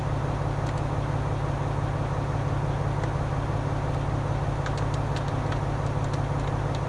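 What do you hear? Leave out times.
An engine running steadily at idle.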